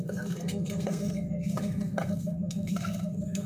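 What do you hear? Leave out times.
Knife chopping guava inside a steel mug.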